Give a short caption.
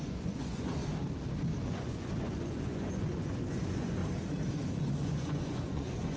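Freight cars rolling past close by, a tank car, covered hoppers and open gondolas: a steady rumble of steel wheels on rail with scattered clacks as the wheels cross the track.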